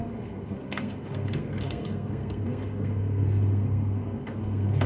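Scattered light clicks and taps of printer parts being handled and fitted by hand, over a steady low hum.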